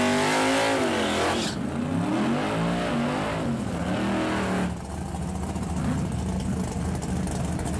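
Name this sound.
car engine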